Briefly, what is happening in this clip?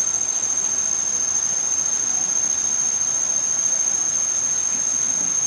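Steady, unbroken high-pitched insect drone, holding one tone throughout.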